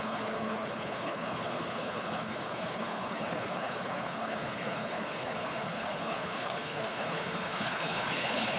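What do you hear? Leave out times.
Claas Jaguar 970 self-propelled forage harvester chopping wheat for silage, its engine and cutterhead running steadily alongside a Fendt Vario tractor hauling the silage trailer.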